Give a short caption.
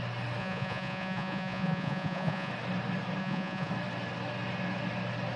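Metal lathe running under load as a 1.5-inch twist drill bores through a steel backhoe link: a steady motor and gear hum with the continuous scraping hiss of the drill cutting. The drill is not very sharp and is making a lot of heat.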